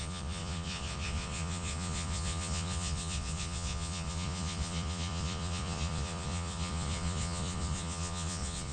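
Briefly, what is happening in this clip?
Hand-drill friction fire: a wooden spindle spun back and forth between the palms, grinding into the notch of a wooden hearth board, over a steady low hum.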